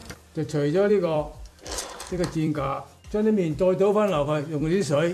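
A man speaking Cantonese in short phrases.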